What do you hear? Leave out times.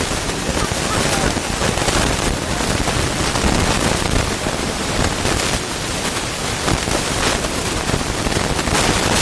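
Fireworks going off.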